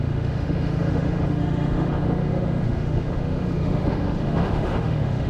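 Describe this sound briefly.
The rider's own Honda 250 motorcycle engine running under way.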